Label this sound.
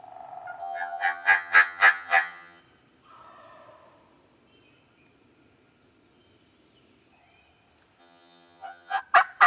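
turkey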